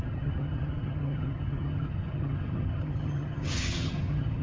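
Diesel locomotives idling, a steady low rumble, with one short hiss of released air about three and a half seconds in.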